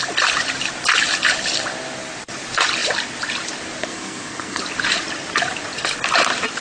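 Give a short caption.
Water splashing and sloshing as a person wades through a shallow stream.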